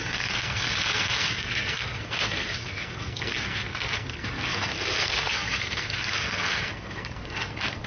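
Pink metallic transfer foil being peeled off a printed label sheet and handled, crinkling and crackling in irregular surges, with a sharp crackle about two seconds in.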